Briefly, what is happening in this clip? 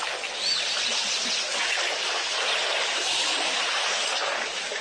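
Water trickling and splashing as elephants drink at a waterhole: a steady hissing wash with a few louder splashes.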